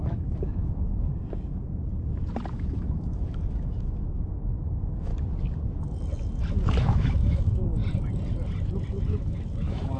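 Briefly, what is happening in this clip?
Indistinct voices of people talking in the background over a steady low rumble, with scattered small clicks.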